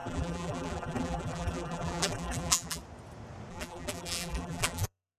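Light metallic clinks and rattles of loose printer parts and hand tools being handled and set down, a few sharp clicks among them. The sound cuts off to dead silence near the end.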